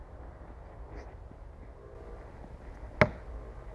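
A heavy throwing knife, the Cold Steel Perfect Balance Thrower, strikes a wooden log target once with a single sharp impact about three seconds in.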